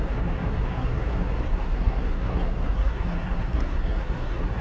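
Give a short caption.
Road traffic on a city street: a steady, continuous rumble with no distinct single event standing out.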